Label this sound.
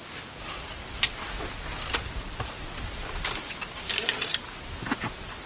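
climbing gear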